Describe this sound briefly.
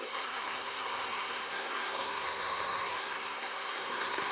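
DeWalt battery-powered chainsaw running and cutting through a downed log: four runs of steady electric motor whine, each stopping briefly before the next cut.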